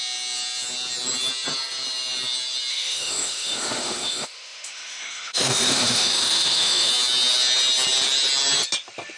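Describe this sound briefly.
Angle grinder with a 4.5-inch thin cutoff wheel cutting through steel angle iron: a steady high motor whine over a gritty hiss of the wheel biting the metal.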